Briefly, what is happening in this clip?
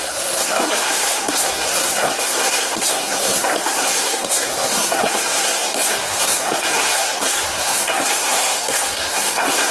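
Heidelberg Windmill platen letterpress running and printing, a steady, dense clatter of metallic clicks and knocks from its moving rollers, ink ratchet and linkages.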